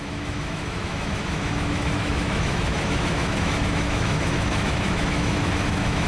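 Recorded rotary printing press machinery: a dense mechanical rumble with a steady hum, swelling louder throughout.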